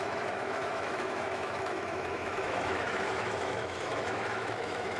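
Benchtop drill press motor running steadily, a constant mechanical whir.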